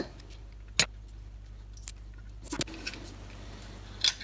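A thin metal tool prying an LED circuit board out of a plastic LED bulb housing: a brief rustle of handling, then a few separate sharp clicks and ticks as the board is levered loose, the sharpest about a second in.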